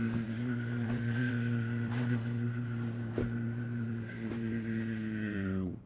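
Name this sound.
child's voice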